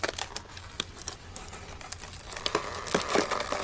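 Scattered sharp cracks and crackling as a freshly cured fiberglass part is worked loose from its taped, draftless mold, with a cluster of louder snaps about three quarters of the way through.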